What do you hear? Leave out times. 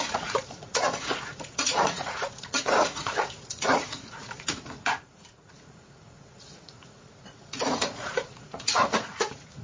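A metal spatula scraping and knocking against the inside of a pressure cooker pot in quick repeated strokes, stirring and frying mutton in thick masala.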